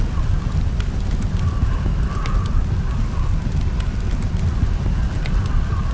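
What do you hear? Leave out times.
Wood campfire crackling, with sharp pops scattered irregularly throughout, over a steady low rumble of blizzard wind.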